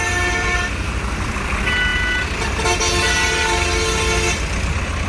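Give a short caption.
Farmtrac tractors' diesel engines running in a low steady rumble while vehicle horns honk in long blasts.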